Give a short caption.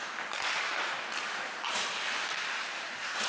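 Ice hockey rink during play: a steady hiss of skates on the ice broken by four sharp knocks of sticks and puck.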